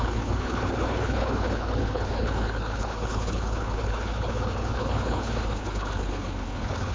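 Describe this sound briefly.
Heavy diesel engine of an earthmoving machine running steadily under work.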